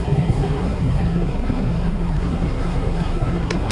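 Steady, loud low rumble with a hum running under it, and two sharp clicks close together near the end.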